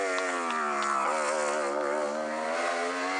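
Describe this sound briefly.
Wolf Thunder sports-prototype race car's engine at full effort on a hill-climb course, revving up and dropping back in pitch again and again.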